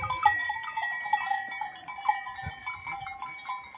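Several livestock bells on goats clanking and ringing at irregular moments as the animals move about.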